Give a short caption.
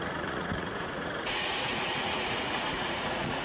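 Rack-and-pinion mountain railway train running downhill, heard from an open carriage window: a steady rumble and clatter of wheels and pinions on the toothed rack rail.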